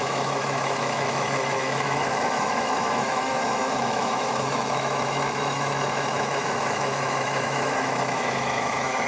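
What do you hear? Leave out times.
CNC stone engraving machine's spindle running a burr that grinds lettering into black granite: a steady grinding noise over a constant motor hum.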